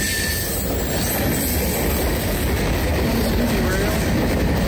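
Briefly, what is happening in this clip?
Freight cars of a mixed manifest train rolling past close by: a loud, steady rumble and clatter of steel wheels on rail.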